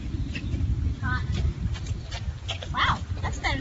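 Horse's hooves on arena sand as it canters on a longe line, a loose run of irregular dull hoofbeats. A few short vocal sounds from the handler come in about a second in and near the end.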